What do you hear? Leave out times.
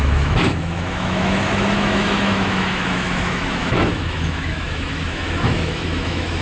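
Heavy diesel earth-moving machinery running.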